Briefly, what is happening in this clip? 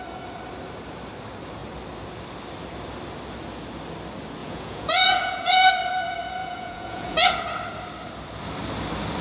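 A Henschel locomotive's horn gives one long blast.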